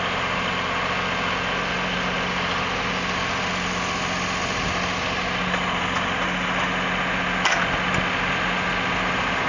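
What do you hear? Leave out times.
ACE 550 NG tractor's diesel engine running steadily while it powers a backhoe attachment digging soil.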